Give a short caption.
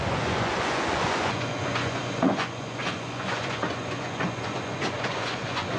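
Wind buffeting the camcorder microphone over the rush of the open sea on board a boat, a dense steady noise that changes abruptly a few times.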